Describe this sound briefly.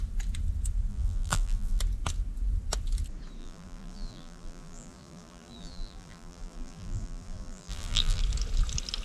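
Eggs and tomatoes frying in a pan over wood embers, sizzling, with many sharp clicks from crackling embers and the pan scraping on the hearth.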